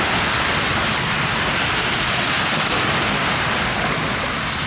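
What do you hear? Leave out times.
Seaside ambience.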